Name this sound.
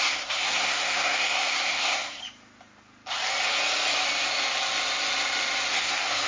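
electric knife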